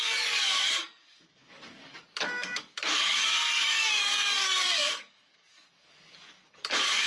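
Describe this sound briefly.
Power saw cutting wood in separate runs.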